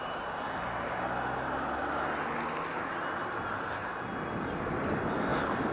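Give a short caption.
Wind and road noise picked up by a camera on a moving bicycle.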